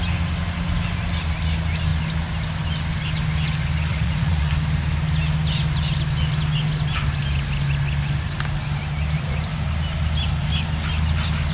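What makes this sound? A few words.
tractor engine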